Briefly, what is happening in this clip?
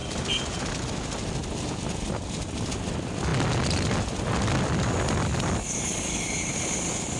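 Wind rushing over the microphone of a moving motorbike.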